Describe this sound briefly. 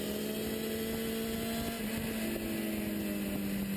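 2010 BMW S1000RR's inline-four engine running at high revs under way.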